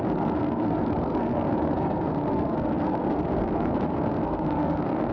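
Loud, steady road noise of a car cruising at highway speed, heard from inside the cabin: an even rumble of tyres, wind and engine with no change.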